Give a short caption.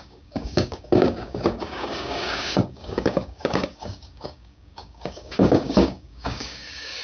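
Cardboard speedcube packaging being handled: a 4x4 cube set back into its box and the lid and boxes shuffled, giving scattered knocks, taps and rustles.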